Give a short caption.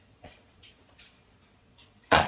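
A sheet of aluminium tin foil being handled and unfolded, crinkling in scattered light rustles.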